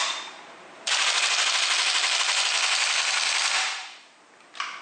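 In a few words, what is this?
airsoft rifle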